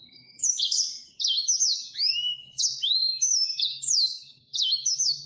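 Yellow-fronted canary singing: a fast run of loud, high whistled notes, many of them sweeping down and then up, starting about half a second in.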